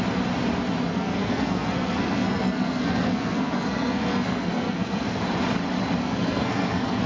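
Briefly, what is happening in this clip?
Coin-operated tornado simulator booth's blower running at full blast, a loud steady rush of wind.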